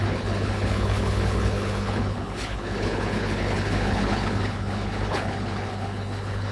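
Membrane (diaphragm) air compressor, rated 130 litres a minute, switching on abruptly and running with a steady low hum, with a rushing hiss of air bubbling up through a foam-rubber aeration hose ring in a tub of water.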